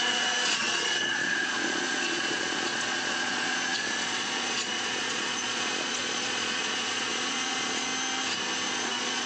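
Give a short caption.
Bajaj Majesty mixer grinder's motor running at full speed, grinding dry ingredients in its steel jar with a steady whine.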